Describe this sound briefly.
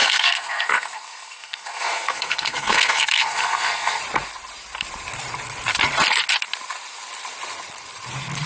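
Skis carving linked turns on packed snow.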